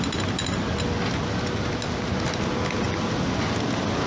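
Light metallic clicks and clinks of a socket driver working a fastener on a bare aluminium engine block: a quick run of about eight clicks in the first second, then single clicks roughly once a second.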